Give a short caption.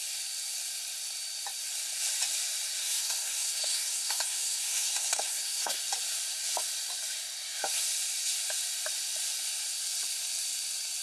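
Food sizzling as it fries in a pan: a steady hiss, broken by scattered sharp clicks and taps of a utensil stirring it.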